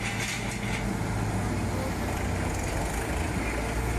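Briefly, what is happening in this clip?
Diesel engines of a wheel loader and a tractor running in a sand yard.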